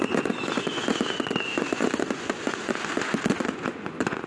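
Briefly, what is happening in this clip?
Ground-launched fireworks going off in a rapid, dense crackle of pops and bangs.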